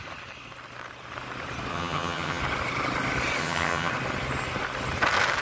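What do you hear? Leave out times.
Motorcycle engine running at cruising speed with wind rushing over the microphone, a steady engine hum under the noise.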